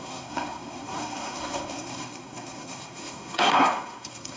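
A paper envelope being slit open with a small blade, a soft scraping along its edge. Near the end comes a louder sudden crackle of paper, then a shorter one, as the envelope is picked up and handled.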